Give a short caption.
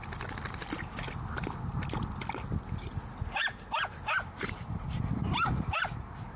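A dog laps at a metal water bowl, making a run of quick wet clicks.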